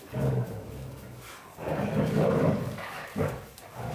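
A small fluffy dog making low vocal sounds in three short stretches, the middle one the loudest.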